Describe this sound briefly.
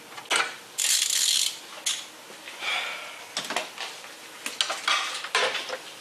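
Hand ratchet clicking in short, irregular runs, with metal tools clinking, as bolts are loosened on an engine.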